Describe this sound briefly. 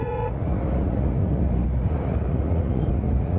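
A vehicle horn honking in a quick run of short toots.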